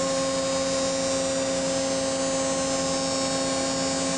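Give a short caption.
Steady hum from a powered-up Okuma & Howa Millac 630H CNC horizontal machining center, several even tones held without change.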